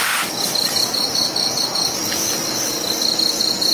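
A cricket chirping in a steady, high, pulsing trill of about five or six pulses a second, starting about half a second in. A brief rustle comes right at the start.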